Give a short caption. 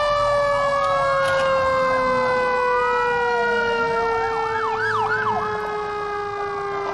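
Fire engine siren wailing.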